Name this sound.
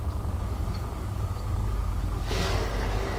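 handling noise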